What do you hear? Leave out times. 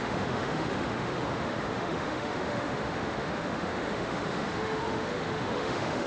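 Ocean surf breaking and washing up a sandy beach, a steady rush.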